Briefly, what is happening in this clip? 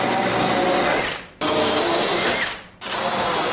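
Cordless drill boring holes into a wooden board, run in three bursts.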